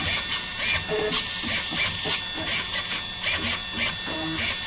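Powered-on Arduino wire cutting and stripping machine with stepper motors and servos: a steady high whine with many irregular small mechanical clicks.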